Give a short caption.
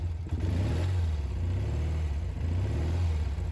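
1971 BMW R75/5's air-cooled flat-twin engine being started.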